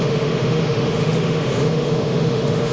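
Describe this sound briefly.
Steady background hum and hiss, with no distinct events: the room tone picked up by the narrator's microphone.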